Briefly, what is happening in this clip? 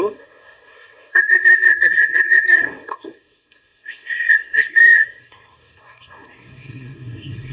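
Short, clear whistled notes, high-pitched and each dipping slightly in pitch: first a quick run of about eight.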